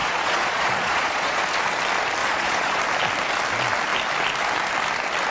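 Studio audience applauding steadily, thinning slightly near the end.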